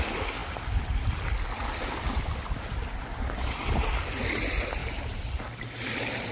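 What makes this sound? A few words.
wind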